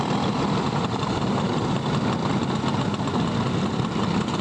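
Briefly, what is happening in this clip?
Several Briggs & Stratton Animal four-stroke kart engines running as a pack of racing karts laps the track: a steady, loud engine drone with no breaks.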